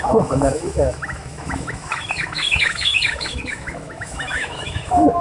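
Sooty-headed bulbul chirping: a quick run of many short, high, falling notes, with a steady whistled note starting near the end.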